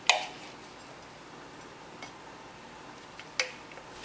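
Three sharp taps as the clear plastic bowl of a Cuisinart mini chopper is knocked and shaken to empty ground cashews onto a ceramic plate. The loudest comes just after the start; the last, about three and a half seconds in, rings briefly.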